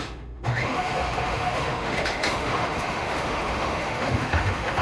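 Old electric citrus juicer switched on about a second in, its motor then running steadily with a few light clicks. The juicer is not yet juicing.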